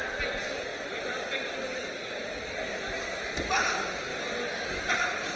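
Murmuring crowd and distant voices echoing in a boxing hall, with two short, sharp smacks of gloves landing, one about two-thirds of the way in and another near the end.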